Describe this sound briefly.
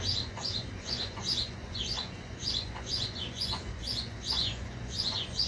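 Felt-tip Sharpie marker squeaking on a rubber balloon as letters are drawn.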